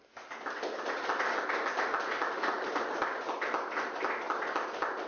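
Audience applauding: many hands clapping in a dense, steady patter that starts a moment in.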